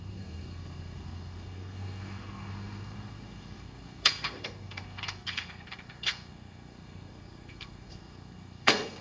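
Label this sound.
power driver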